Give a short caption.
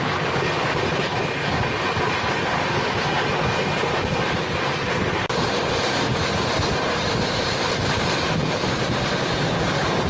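Passenger train running at speed, heard from an open coach doorway: a steady rush of wheel, rail and wind noise, with the wheels clattering over rail joints.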